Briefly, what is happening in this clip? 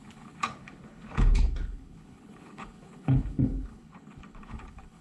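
Handling noise from stripping insulation off electrical cable at a plastic wall box: scattered clicks, scrapes and rustles of wire, with several dull thunks.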